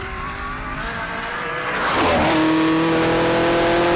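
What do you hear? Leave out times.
Camaro ZL1's supercharged V8 accelerating hard under full throttle.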